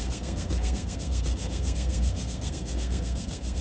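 Soft 6B graphite pencil shading on paper, held at an angle and rubbed in rapid, overlapping back-and-forth strokes under hard to medium pressure.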